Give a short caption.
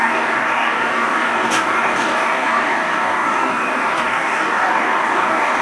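Electric motor and hydraulic pump of a scrap-metal baling press running steadily with a humming whine while the press works old corrugated tin sheets.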